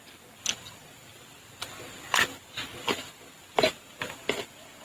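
Eating sounds of young coconut flesh being chewed and pulled from the halved coconut in its bowl: a string of short, separate clicks and smacks, the loudest about two and a half seconds in.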